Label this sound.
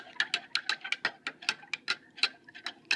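spoon in glass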